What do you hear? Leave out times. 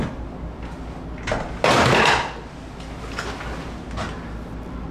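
Handling noises in an open gun safe: a few knocks and clunks.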